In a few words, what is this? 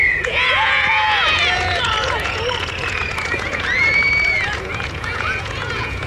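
whistle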